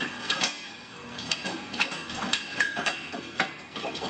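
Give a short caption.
Locomotive 1000 nut-cracking machine running with a steady hum while the last tropical almonds (Terminalia catappa) clatter and knock irregularly in its cracking chamber as their fibrous husks are stripped off.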